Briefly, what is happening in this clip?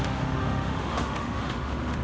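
Street noise on a village road.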